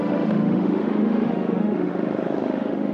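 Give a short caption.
Police helicopter flying low overhead, its rotor beating in rapid pulses over the turbine.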